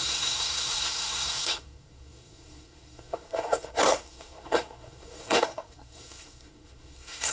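Mollar CDID20500 cordless drill running for about two seconds and stopping abruptly, then five or six sharp clicks and taps spread over the next few seconds.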